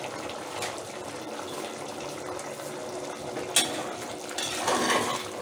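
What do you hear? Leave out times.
A spatula stirring thick mutton curry in a metal pressure cooker, scraping along the pot and knocking against its side.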